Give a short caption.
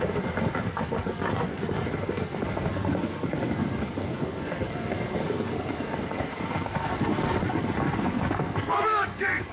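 Horses galloping, a dense patter of hoofbeats.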